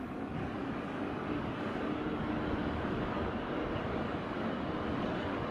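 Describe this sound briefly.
ČD class 151 electric locomotive's ventilation blowers spinning up.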